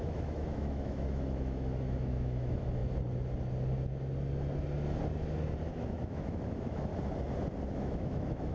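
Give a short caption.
BMW R1200GS flat-twin boxer engine running on the move, under a heavy rush of wind on the helmet-mounted camera; its pitch rises and falls several times as the throttle is opened and eased.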